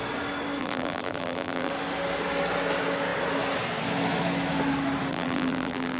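Road traffic: a motor vehicle going past, a steady engine drone that grows louder through the middle and eases off near the end.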